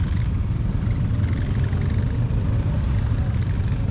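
Motor vehicle engines running with a steady low rumble and a hiss over it.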